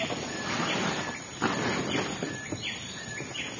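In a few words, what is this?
hut dismantling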